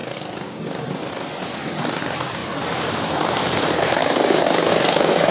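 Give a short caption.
Bell 412 twin-turbine helicopter hovering close by.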